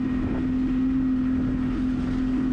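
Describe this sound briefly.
Fishing boat's engine running steadily under way while trolling a lure for tuna.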